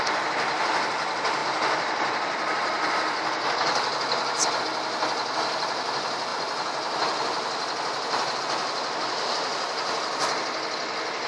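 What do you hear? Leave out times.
Steady drone of a vehicle on the move, heard from inside its cab: engine, tyre and wind noise.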